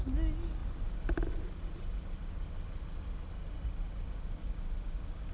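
Steady low rumble of a car driving slowly, heard from inside the cabin, with a brief wavering tone just after the start and a short sharp knock about a second in.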